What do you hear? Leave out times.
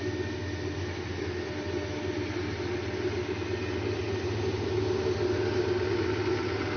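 Belt-driven rotary vane vacuum pump and its electric motor running steadily with a low hum.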